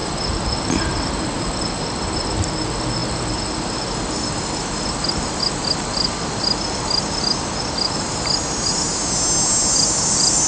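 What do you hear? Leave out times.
Insects stridulating.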